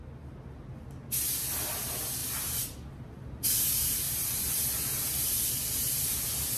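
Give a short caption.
Compressed-air automotive paint spray gun hissing while the trigger is held, stopping briefly several times as it is released between passes, over a steady low hum.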